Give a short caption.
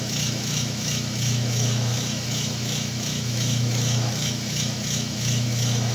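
Whirlpool top-load washing machine's motor humming steadily.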